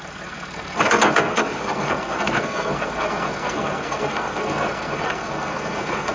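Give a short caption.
Heavy vehicle engine running steadily.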